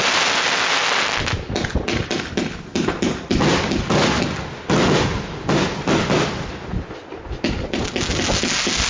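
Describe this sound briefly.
A Funke Czesc compound firework cake firing: a rapid series of launch shots and bursts, with long stretches of dense crackling from the gold crackle stars.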